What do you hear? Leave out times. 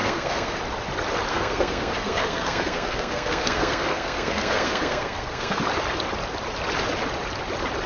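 Forest stream running over rocks: a faint, steady rush of flowing water with gentle swells.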